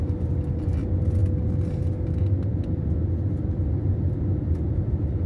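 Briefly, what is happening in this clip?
Airliner's steady low rumble with a faint, slightly wavering hum running through it and a few small clicks.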